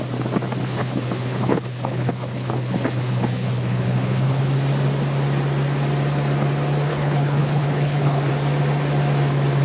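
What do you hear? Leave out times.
Motorboat engine running at speed.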